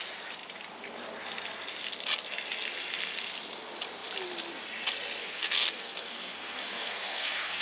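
Garden hose spray nozzle spraying water onto a wet dog's coat to rinse it, a steady hiss of water with a few brief louder spatters.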